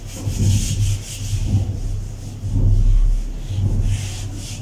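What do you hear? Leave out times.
Whiteboard eraser wiped across a whiteboard in repeated quick strokes, a dry rubbing hiss that stops and starts. A steady low electrical hum runs underneath.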